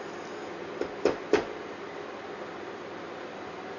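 Sauce sautéing in a stainless steel skillet on an induction cooktop: a steady low sizzle and hum, with three short knocks between one and two seconds in from the silicone spatula against the pan.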